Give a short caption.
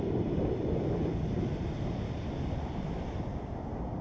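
Wind buffeting the camera microphone over small waves washing onto the beach.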